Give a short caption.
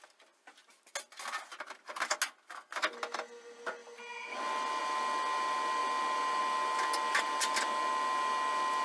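Clicks, taps and rattles of hands working on wiring and parts inside a gas furnace cabinet.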